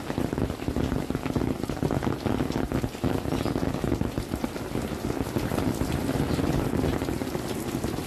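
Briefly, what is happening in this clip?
Steady rain falling on roofs and a wet concrete alley.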